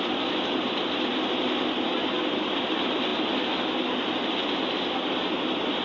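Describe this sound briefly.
Steady in-cabin drone of a bus cruising at highway speed: engine hum under a constant rush of tyre and road noise.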